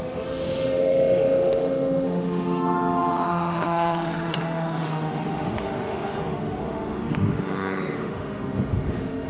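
Engine and propeller of a model airplane flying at the airfield, a steady pitched drone whose pitch rises and falls as it passes, with a few sharp clicks about halfway through.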